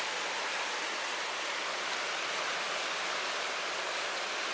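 Oak Creek running high over rocks in whitewater rapids, swollen after recent rain: a steady, even rush of water.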